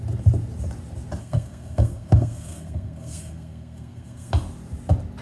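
Wooden spatula working heavy cookie dough in a stainless steel mixing bowl: scraping and squelching, with irregular knocks against the bowl, the loudest about two seconds in.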